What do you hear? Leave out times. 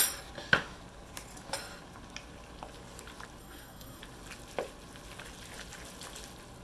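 Wooden utensils stirring and tossing pasta in a nonstick electric wok.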